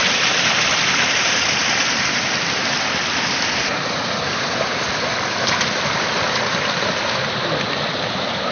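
Mountain stream rushing over stones: a steady wash of water noise, easing a little about halfway through, with a couple of faint knocks a little after the middle.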